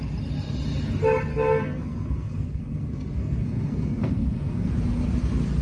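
Two short car-horn toots about a second in, over the steady low rumble of the car's engine and road noise heard from inside the cabin.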